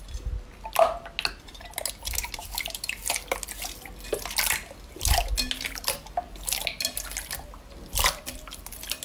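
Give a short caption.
Hands kneading and pressing a large bowl of clear slime: irregular wet clicks, pops and squelches.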